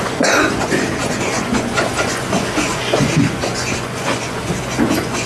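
Marker writing on a paper flip chart: a run of faint, short scratchy strokes, with one louder stroke about half a second in.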